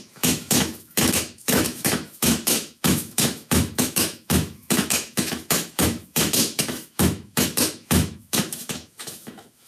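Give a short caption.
Tap dancing: the metal taps of tap shoes striking a tap board in fast, rhythmic runs of sharp clicks and heel thunks.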